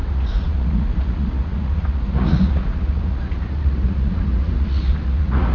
Düsseldorf, Hofgarten, am See unter Weide - Düsseldorf, Hofgarten, am See unter Weide
Mittags am Hofgarten See unter einer Weide, leichte Windbrisen, das Geschnatter des Seegefieders & das ständige Dröhnen der Verkehrszonen.
soundmap nrw: social ambiences/ listen to the people - in & outdoor nearfield recordings
21 August 2008